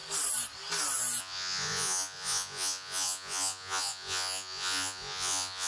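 Small handheld disc sander running against a wooden knife handle. The sanding noise swells and fades about three times a second as the pad is worked back and forth over the wood.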